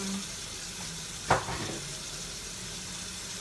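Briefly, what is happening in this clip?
Water running steadily from a kitchen tap, a continuous hiss.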